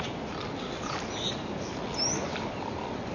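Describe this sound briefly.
Outdoor ambience with a steady background hiss, over which small birds give several short, high chirps that fall in pitch. Scattered light clicks and rustles of handling are mixed in.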